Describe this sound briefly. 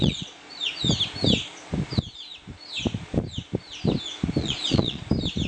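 Many birds chirping without pause in short, high calls that each slide downward. Under them runs a steady patter of dull low thumps and rustling.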